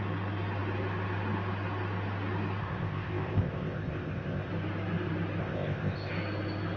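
Steady low mechanical hum with an even hiss, unchanging throughout, with a faint click about three seconds in.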